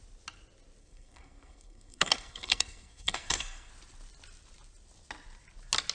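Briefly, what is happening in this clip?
Red deer feeding and moving about at a hay pile and wooden feeder in snow.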